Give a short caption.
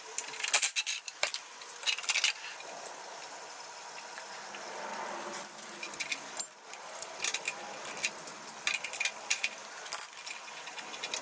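Metal tools and small parts clinking and clattering while bolts are loosened and parts removed on a small engine, with many scattered sharp clicks and knocks.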